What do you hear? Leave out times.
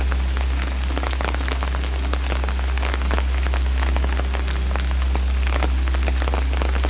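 Rain falling on stone steps and paving.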